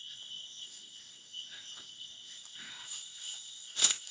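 Night insects chirring steadily, with two short, loud knocks or rustles close together near the end.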